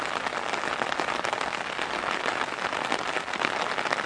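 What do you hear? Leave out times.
Downpour of heavy rain: a steady, dense hiss of falling water with many small drop ticks.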